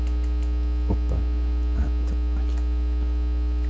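Steady electrical mains hum picked up by the recording, with a few faint keyboard clicks between about one and three seconds in.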